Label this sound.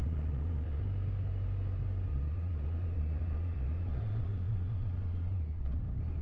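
motorcycle engine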